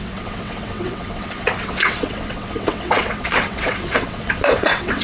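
A sip from a tasting glass, then light clinks and knocks of small glass sample bottles and glasses being handled in a tray, a few at first and more often toward the end.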